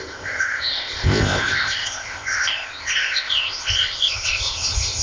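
Several garden birds singing, a busy mix of short, quick, high chirps and trills. There is a faint steady low hum underneath and a brief low rumble about half a second in.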